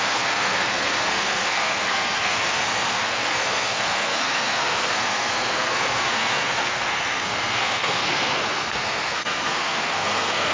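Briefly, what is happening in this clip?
Steady rushing hiss of sea waves breaking against the shore, an even wash of noise with no rhythm or pauses.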